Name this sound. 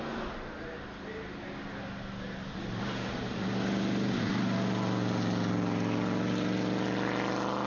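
race car engine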